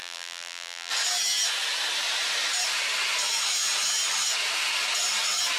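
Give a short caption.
Angle grinder with an abrasive disc grinding the steel of a forged spear head, made from a wheel bearing race.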